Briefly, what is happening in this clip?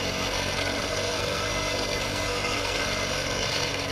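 Briggs & Stratton LO206 single-cylinder four-stroke kart engine running hard at racing pace, recorded on board the kart, its note wavering up and down continuously as the kart works through the corners.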